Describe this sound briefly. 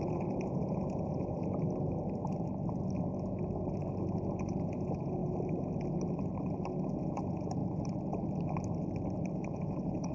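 Heard underwater.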